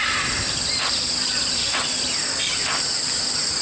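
Tropical forest ambience: a steady, high-pitched drone of insects, with a harsh squawk right at the start and a few short bird calls about a second apart.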